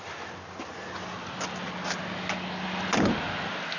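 A steady low hum in a minivan's cabin, then one loud thump about three seconds in as someone climbs out through the open front door.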